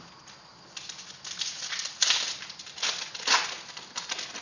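A wrapper on a pack of baseball cards being torn open and crinkled by hand: a run of uneven rustling and crinkling, with a few louder swishes in the middle.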